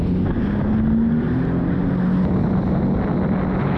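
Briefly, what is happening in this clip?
Sea-Doo jet ski engine running on the water.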